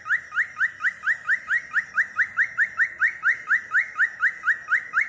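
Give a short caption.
Cockatiel calling.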